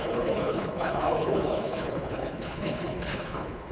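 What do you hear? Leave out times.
Badminton doubles play in a large hall: sharp racket strikes on the shuttlecock and footfalls on the wooden court, with players' voices and a few short high squeaks.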